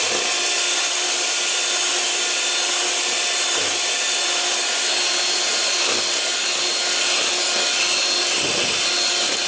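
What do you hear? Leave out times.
De'Longhi Jolly electric hand mixer running at a steady speed, a constant whine, its beaters whisking eggs and sugar in a bowl.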